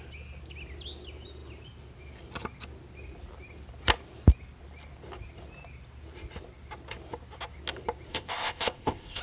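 Flathead screwdriver working at the dried-up spark plug tube seal in a valve cover, prying its metal band to work the seal loose. Two sharp metallic clicks come about four seconds in, and a cluster of clicks and a short scrape follows between about seven and nine seconds. Faint bird calls sound during the first few seconds.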